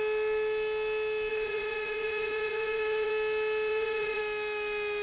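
Small brushed DC hobby motor spinning at 60% PWM speed from an L298N driver: a steady electric whine that sags slightly in pitch near the end.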